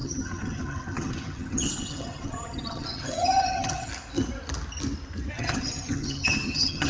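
A basketball bouncing on a hardwood court, with repeated sharp knocks, and sneakers squeaking in short high chirps. Players' voices call out, and everything echoes in a large arena hall.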